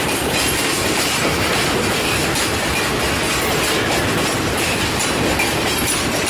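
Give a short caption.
Freight car steel wheels rolling past close up on the rail.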